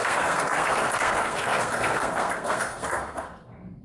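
Audience applauding, dense clapping that dies away about three and a half seconds in.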